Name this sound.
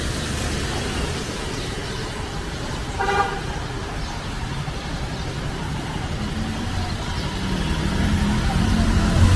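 vehicle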